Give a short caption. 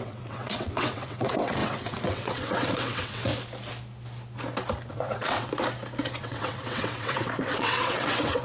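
Plastic wrap crinkling and being torn off a cardboard box of trading cards, with irregular rustling, crackling and sharp clicks of packaging being handled, over a steady low hum.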